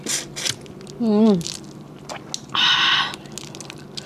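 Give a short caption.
Boiled crawfish shells cracking and being peeled apart by hand: scattered small clicks and crackles.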